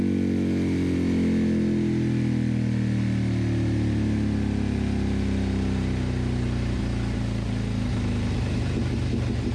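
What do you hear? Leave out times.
Suzuki DRZ400SM single-cylinder four-stroke, fitted with an FCR41 carburettor and an aftermarket exhaust, running loud under load on a chassis dyno.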